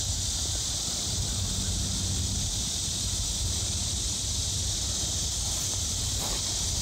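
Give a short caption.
Steady chorus of insects, a continuous high-pitched buzzing hiss, with a faint low rumble beneath.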